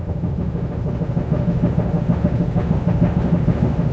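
A ship's engine running steadily with a low, even hum.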